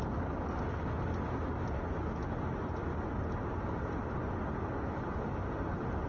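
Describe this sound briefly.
Steady low rumble of road and engine noise from a car cruising at freeway speed, heard from inside the cabin. A few light clicks come through.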